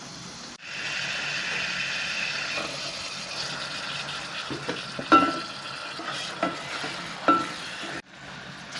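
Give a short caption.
Chopped garlic and shallots sizzling in melted margarine in a stainless steel pot while a wooden spatula stirs them.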